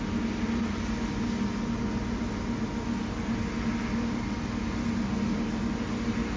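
Steady low mechanical hum with a constant drone and an even hiss over it, unchanging throughout.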